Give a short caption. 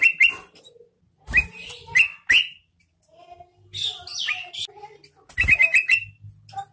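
Caged yellow-vented bulbul (trucukan) singing loudly: bubbling phrases of quick, short notes.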